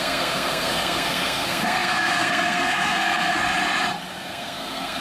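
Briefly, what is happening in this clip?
GWR Manor-class 4-6-0 steam locomotive No. 7828 standing at the platform, hissing steam loudly and steadily.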